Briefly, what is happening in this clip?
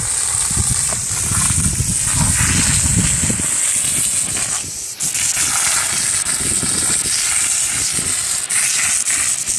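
Garden hose spray nozzle hissing steadily as water is sprayed onto a gypsy colt.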